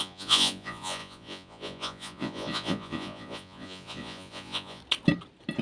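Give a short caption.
Close-miked eating by hand: wet chewing and mouth sounds, with fingers squishing rice and fish curry against a plate.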